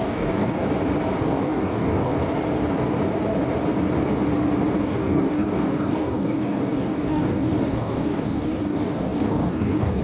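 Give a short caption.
MTR Island Line M-Train electric multiple unit running through the tunnel, heard inside the carriage: a steady loud rumble and hiss of wheels on rail and rushing air, with a steady hum under it.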